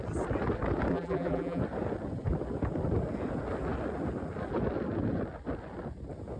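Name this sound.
wind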